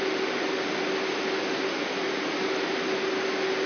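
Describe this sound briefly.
New York City subway train of R62A cars standing at the platform with its doors open, its air-conditioning and auxiliary equipment giving a steady hum with one steady mid-low tone.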